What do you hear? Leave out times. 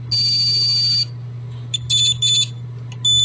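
Logic probe beeping as its tip is touched to pins on a pinball sound board.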